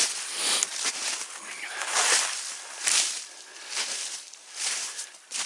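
Footsteps through shallow snow over dry leaves, with brush and twigs rustling, uneven steps that ease off for a moment near the end.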